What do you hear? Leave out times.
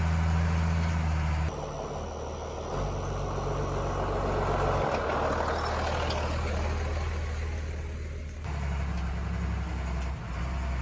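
Pickup truck's engine running steadily with a low hum.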